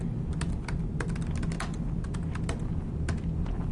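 Typing on a computer keyboard: an irregular run of key clicks, one of them louder a little under two seconds in.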